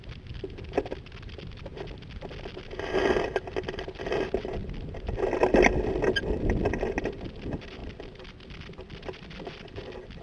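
Wind rushing over a camera mounted on a hang glider's wing during a launch run and low flight, with a steady rough rustle and crackle from the moving air and the sail. It swells twice, about three seconds in and again around five to six seconds in.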